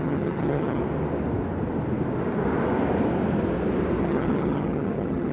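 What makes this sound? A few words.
traffic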